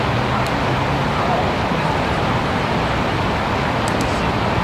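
Steady outdoor background noise, a low hum with hiss over it, with a few faint bird chirps.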